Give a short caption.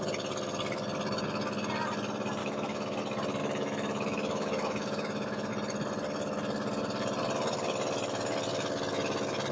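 Engine of a motorized outrigger boat (bangka) running steadily at an even speed.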